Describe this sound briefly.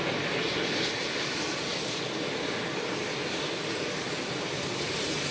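Double-headed steam locomotives drawing slowly closer.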